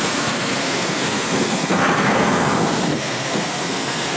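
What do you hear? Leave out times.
Cyclone wind rushing through trees in a steady roar that swells in gusts, with wind buffeting the microphone.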